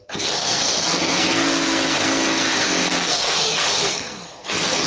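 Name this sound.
drill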